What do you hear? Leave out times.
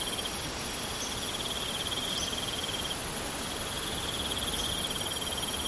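Insects trilling.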